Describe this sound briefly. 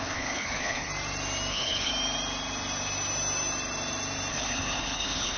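CNC wood router's spindle and machine running steadily with a noisy hiss while the cutter works the panel.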